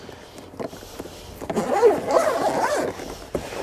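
A dog whining: a run of rising-and-falling whines lasting about a second and a half, starting a little under two seconds in.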